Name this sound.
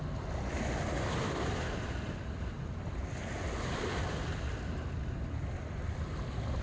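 waves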